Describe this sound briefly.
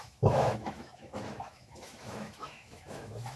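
A sow and her three-day-old piglets grunting and squeaking softly in the pen in short, irregular calls.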